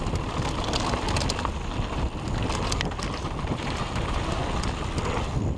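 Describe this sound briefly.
Mountain bike ridden along a dirt trail: tyres rumbling over the ground and the bike rattling over bumps, with wind on the microphone.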